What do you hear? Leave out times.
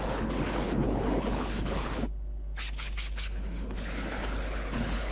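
A small white cleaning cloth scrubbed in quick strokes over car interior surfaces, the plastic door trim and leather seats, giving a dense rubbing rasp.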